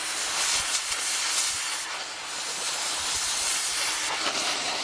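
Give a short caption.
Oxy-fuel cutting torch hissing steadily as it cuts gouges into the thick steel ear of an excavator bucket. The hiss drops off briefly a few times.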